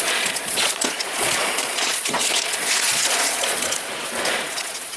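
Pink tissue paper and gold metallic gift ribbon crinkling and rustling in irregular small crackles as hands untie the ribbon's knot on a wrapped package.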